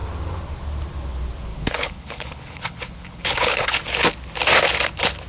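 Aerosol spray-paint can hissing against a wall in two bursts of about a second each, after a few sharp clicks.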